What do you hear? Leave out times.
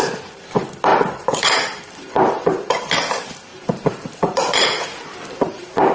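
A metal spoon stirring and scraping stiff suet dumpling dough around a glass mixing bowl, in quick irregular strokes that clink against the glass.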